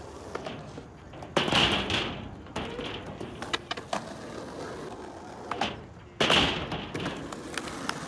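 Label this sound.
skateboard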